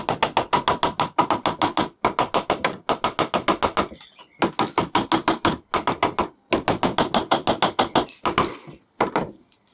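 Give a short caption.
Rubber mallet rapidly tapping an antique tenon saw's brass back and wooden handle into place while the saw is held in a vise.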